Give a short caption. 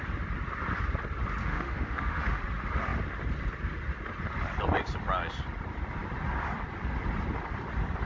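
Steady engine drone and road noise heard from inside the cab of a moving vehicle, with a rushing of wind.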